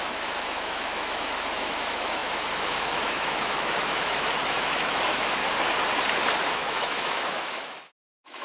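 Sea surf washing over rocks: a steady rush of breaking water that cuts off abruptly near the end.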